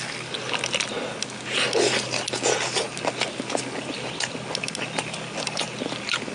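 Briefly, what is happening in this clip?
Crunching and chewing of crisp, batter-fried whiting close to the microphone: scattered sharp crackles as the crust breaks.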